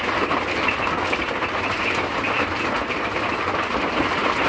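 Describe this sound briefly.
Hail hitting the roof and walls of a fifth-wheel RV, heard from inside: a dense, steady rattle of countless small impacts.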